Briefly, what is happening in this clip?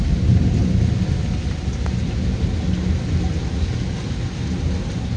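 Rolling thunder.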